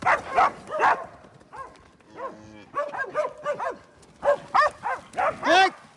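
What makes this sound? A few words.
cattle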